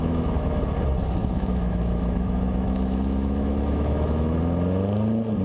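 Dune buggy engine running as the buggy drives across sand: the pitch holds fairly steady, climbs from about three and a half seconds in, then drops sharply near the end.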